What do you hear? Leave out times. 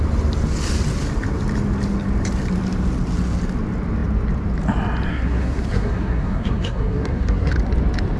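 Low steady rumble of wind on the microphone.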